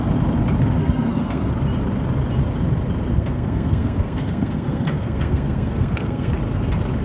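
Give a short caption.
Road traffic.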